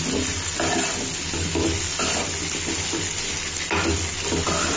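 Steel ladle stirring and scraping lotus stem slices frying in oily masala in a kadai, in repeated strokes over a steady sizzle, with one sharp clink about four seconds in.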